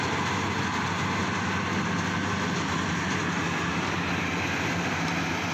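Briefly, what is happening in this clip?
Bimo 110 combine harvester running under load while harvesting rice: a loud, steady drone of its engine and threshing machinery.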